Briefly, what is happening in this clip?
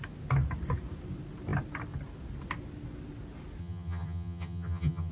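Hard plastic clicks and clatter from a Wall-E remote-control toy robot being handled, its head and eye pieces moved by hand.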